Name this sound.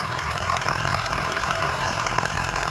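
diesel engine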